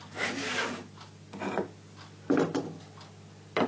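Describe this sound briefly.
A thin plywood sheet being handled on a small benchtop table saw's top.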